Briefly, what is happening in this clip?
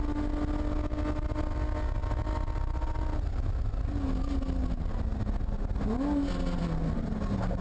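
Nissan Z car's V6 engine, heard from inside the stripped race cabin, driven hard on track.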